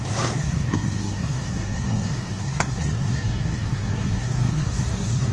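Steady low rumble of outdoor background noise, with a faint high steady tone above it. A brief rustle comes under half a second in and a sharp click about two and a half seconds in.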